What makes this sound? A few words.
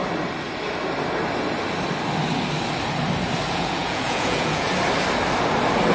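jet aircraft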